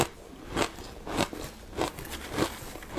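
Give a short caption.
Shaved ice dusted with matcha powder being bitten and chewed, in a fast, irregular run of sharp crunches.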